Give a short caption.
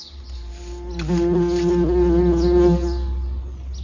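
A bumblebee buzzing in flight close by, a pitched drone with a slight wobble that comes in two passes.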